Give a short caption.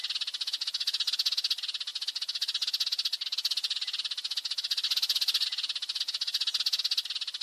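A flock of sparrows chirping in a dense, continuous chorus: the flock-calling chatter used as a lure to draw sparrows in.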